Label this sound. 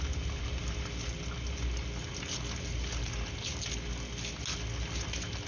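frying food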